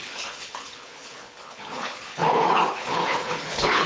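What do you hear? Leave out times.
A litter of about eight-week-old Great Dane puppies play-fighting.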